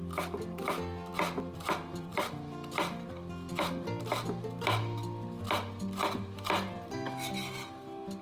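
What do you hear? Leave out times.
Chef's knife chopping green onion on a wooden cutting board.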